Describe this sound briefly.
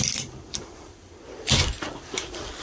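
Metal clicks and knocks from a socket ratchet and bar-end parts being handled at a scooter handlebar.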